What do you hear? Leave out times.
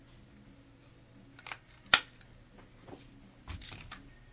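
Clear plastic card holder being handled.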